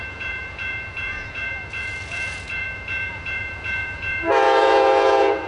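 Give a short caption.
Amtrak P42DC locomotive's Nathan K5LA five-chime horn sounding a series of blasts as it approaches a grade crossing: several long blasts, a short one.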